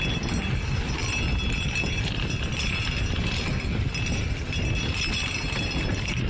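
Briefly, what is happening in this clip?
A mountain bike ridden fast down a dry, dusty dirt singletrack: a continuous rumble of tyres over loose dirt and wind across the bar-mounted camera, with the bike's chain and parts rattling and clinking over the bumps.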